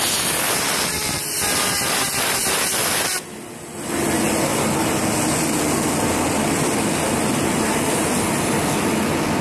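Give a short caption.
Compressed-air blow gun blasting a loud, steady hiss of air onto a fidget spinner to drive it at very high speed.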